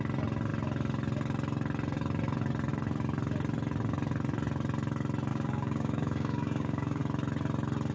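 Boat engine running at a steady speed, an even, unchanging hum throughout.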